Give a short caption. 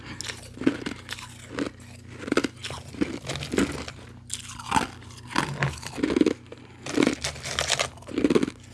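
Ice being chewed.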